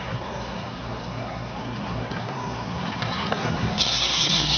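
Fly reel's click drag buzzing for about a second as a hooked fish pulls line off. It starts and stops abruptly near the end, over a steady low hum.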